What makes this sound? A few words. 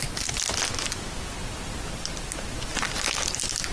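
plastic bag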